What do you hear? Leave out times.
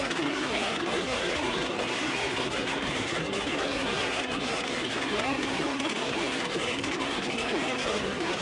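Mascletà firecrackers going off in a dense, unbroken barrage, the bangs so close together that they merge into one continuous din. The sound is loud enough to overload the phone's microphone.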